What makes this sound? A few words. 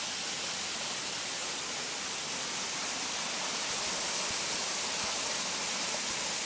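waterfall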